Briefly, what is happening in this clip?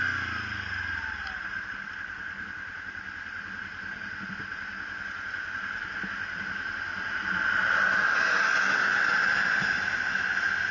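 Kawasaki Ninja 300 parallel-twin engine and wind noise at a steady cruise.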